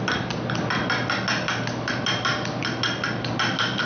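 Wooden chopsticks beating raw egg in a small glass bowl, clicking against the glass about five times a second with a light ring.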